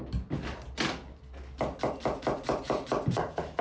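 Knife chopping on a wooden board, likely cutting samsa filling. A few scattered strikes come first, then from about two seconds in a steady, rapid run of about six strokes a second.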